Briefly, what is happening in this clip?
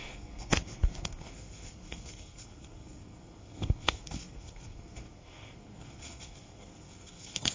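Stiff clear plastic shirt-collar packaging crinkling and clicking as a kitten bats and bites at it.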